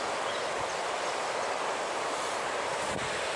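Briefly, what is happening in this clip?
Swollen river in spate rushing past the bank, a steady, even hiss of fast floodwater.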